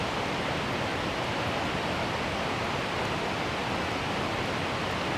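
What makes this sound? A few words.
ambient noise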